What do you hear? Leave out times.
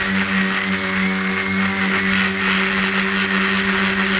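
Quadcopter motors and propellers buzzing steadily in flight, close up from a camera strapped to the frame.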